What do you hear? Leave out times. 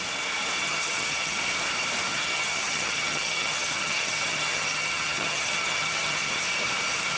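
Automatic box wine cartoning machine and packaging line running continuously: a steady mechanical hiss with two constant high-pitched tones and a low hum.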